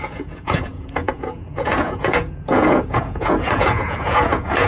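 Folding stainless-steel pot-support arms of a portable gas camping stove being swung open by hand: a run of irregular metal clicks and short scrapes, the loudest near the end.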